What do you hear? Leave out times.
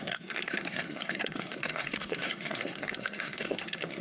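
Underwater crackling: a dense, irregular run of sharp clicks over a steady hiss, the reef crackle of snapping shrimp on a rocky seabed, picked up through a camera's underwater housing.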